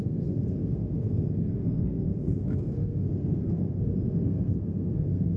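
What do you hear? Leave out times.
Jet airliner cabin noise heard at a window seat: a steady, dense rumble of engines and airflow.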